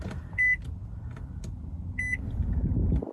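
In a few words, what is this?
power seat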